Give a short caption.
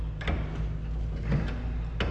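Wrench knocking and clinking against the truck's chassis parts as a bolt is worked.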